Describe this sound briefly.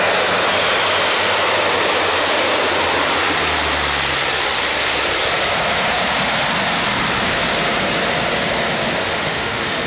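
Loud engine and propeller noise from a low-flying Canadair twin-engine amphibious water bomber.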